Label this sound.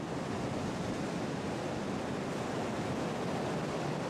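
ocean surf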